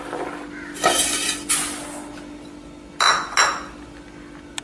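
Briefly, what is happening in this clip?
Semolina poured from a bowl into a stainless steel mixing bowl: grainy hissing in a few short pours.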